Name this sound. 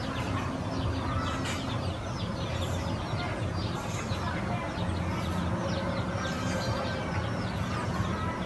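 rooster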